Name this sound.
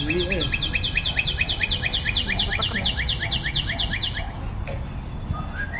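bird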